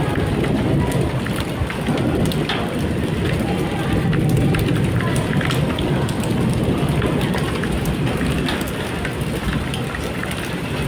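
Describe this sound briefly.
Steady rain falling.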